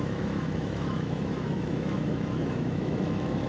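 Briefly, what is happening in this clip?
Motorcycle engine running at a steady pace with wind and road noise as the bike carries a passenger along a rough dirt road.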